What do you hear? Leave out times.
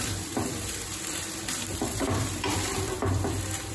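Spatula stirring and folding cooked rice with grated carrot in a stainless steel kadai.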